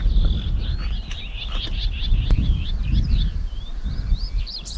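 Songbirds singing: many short chirps and warbling trills that overlap throughout. Wind rumbles on the microphone underneath.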